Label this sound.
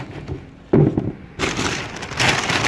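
wrapping paper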